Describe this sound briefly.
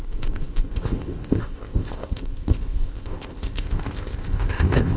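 Irregular knocks and rattles on a fishing boat over a steady low rumble.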